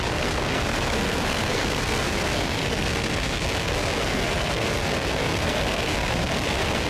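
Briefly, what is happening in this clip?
RS-25 liquid-hydrogen/liquid-oxygen rocket engine firing at steady thrust in a static test, a loud, continuous rushing noise from deep rumble to hiss that holds level without a break.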